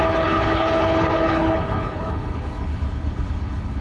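Nathan K5LA five-chime air horn on the leading GE Dash 9 locomotive, a steady chord that stops about two seconds in and fades out, leaving a low rumble.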